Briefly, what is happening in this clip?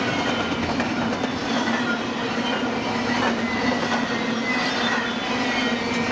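Double-stack intermodal freight train rolling past: steady rumble of steel wheels on rail, with clicking as wheels cross rail joints and short high wheel squeals recurring throughout.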